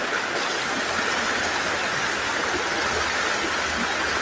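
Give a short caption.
A stream flowing with a steady rushing of water.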